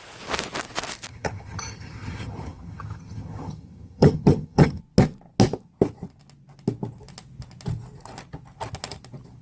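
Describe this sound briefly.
Hammer tapping a thin steel paint scraper wedged under a BGA chip on a computer motherboard, prying the chip off.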